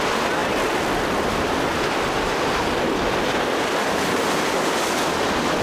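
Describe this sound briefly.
Steady rush of waves and boat wake, with wind buffeting the microphone.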